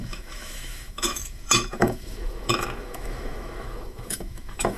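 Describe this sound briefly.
A small metal lock being handled, with light clicks and knocks.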